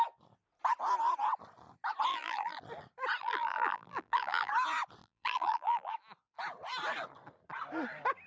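Excited dog barking again and again, about a dozen loud yappy barks with short gaps between them.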